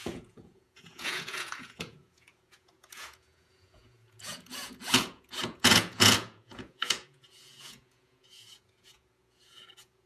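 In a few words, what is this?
cordless drill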